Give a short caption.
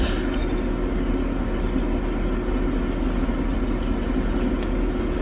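A few faint, sparse clicks and light scratches.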